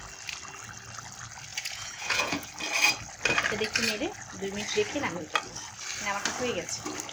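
Metal spatula stirring and scraping through a simmering fish curry in a metal karahi, with irregular clinks against the pan among the bubbling liquid.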